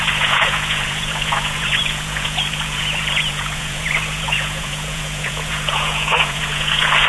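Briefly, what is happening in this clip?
Water splashing and trickling as African elephants wade and drink in a shallow waterhole, with many short uneven splashes, over a steady low electrical hum.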